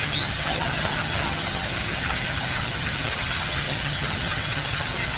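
Steady outdoor background noise with a few short, high chirps from small birds, the sharpest just at the start.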